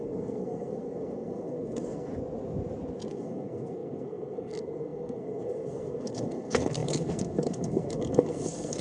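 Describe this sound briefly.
Longboard wheels rolling over asphalt.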